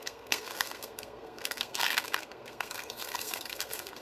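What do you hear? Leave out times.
Plastic-foil wrapper of a Topps baseball card pack crinkling in the hands and being pulled open.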